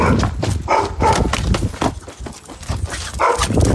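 A dog barking in several short, loud bursts: a few close together in the first second and a half, then one more near the end.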